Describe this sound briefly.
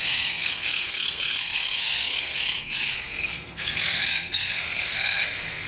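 A flock of monk parakeets (quaker parrots) calling over one another without a break, a dense, shrill chatter of overlapping squawks.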